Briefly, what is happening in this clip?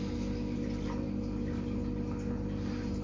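A steady low hum, several constant tones together, with faint scattered clicks and rustles.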